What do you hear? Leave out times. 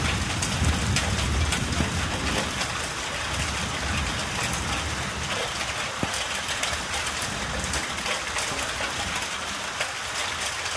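Steady rain hissing down in a tropical storm.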